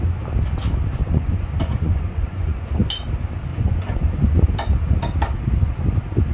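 Metal tools clinking: scattered sharp metallic clinks, a few ringing briefly, over a steady low rumble.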